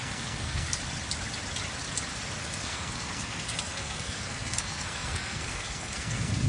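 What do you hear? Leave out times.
Steady rainfall with two low rolls of thunder.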